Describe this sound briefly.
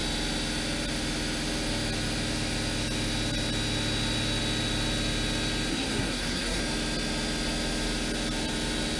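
Fadal VMC 6030 CNC vertical machining center running, a steady machine hum and whine of several tones.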